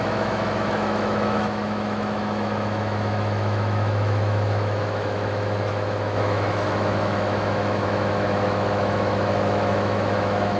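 Heavy diesel engine running at a steady idle: a deep, even hum.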